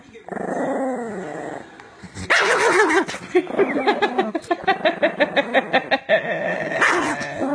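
Small Chihuahua growling and yapping: a wavering whiny growl at first, then a rapid run of short yaps, about five a second.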